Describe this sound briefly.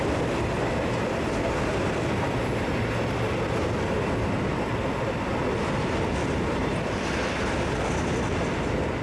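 Grain hopper wagons of a freight train rolling past on an elevated concrete bridge: a steady rumble of wheels on rail.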